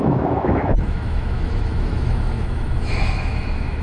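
Steady low rumble of traffic on the road bridges overhead, with a single sharp thump about a second in and a brief higher tone near three seconds.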